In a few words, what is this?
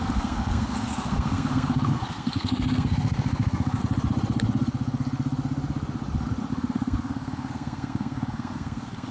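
engine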